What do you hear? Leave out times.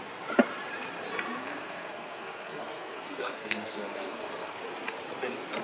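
Insects trilling steadily at a high pitch over outdoor ambience.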